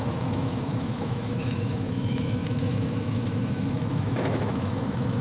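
Buttered onion-roll halves and salmon patties sizzling steadily on a hot cast iron griddle.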